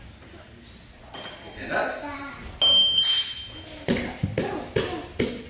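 Children grappling on a padded judo mat: several sharp thumps and slaps of bodies and feet on the mat in the second half. Before them, about two and a half seconds in, comes a short, steady high-pitched signal tone.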